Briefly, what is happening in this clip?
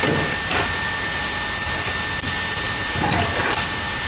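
K'nex plastic pieces handled and snapped together.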